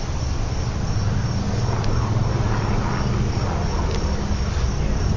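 An engine running steadily, a low rumble with a faint steady high whine above it.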